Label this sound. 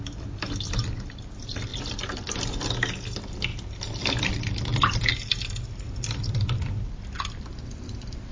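scrubbing brush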